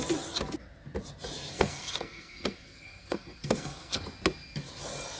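Light, irregular clicks and knocks with rubbing as the inside of a car windshield is worked on during a window tint installation, hands and a cloth working against the glass and dashboard.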